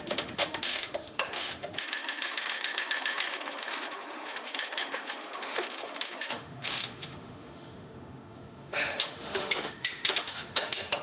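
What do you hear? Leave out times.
Socket ratchet clicking in quick runs, with pauses between, as the spring bolts on the exhaust flange between the B-pipe and front pipe are tightened.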